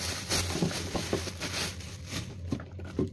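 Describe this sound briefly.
Clear plastic packaging bags crinkling and rustling as electric fan parts are pulled out and unwrapped by hand, with a few dull thumps among the rustling.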